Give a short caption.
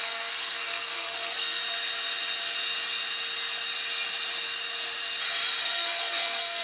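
Cordless drill running steadily at speed with a carbide burr, grinding the rough casting out of a cylinder head's port for a basic port cleanup.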